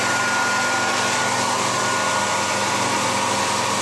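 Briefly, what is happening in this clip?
Handheld electric hair dryer running steadily, blowing through a plastic kitchen colander used as a diffuser: an even rush of air with a faint steady high whine.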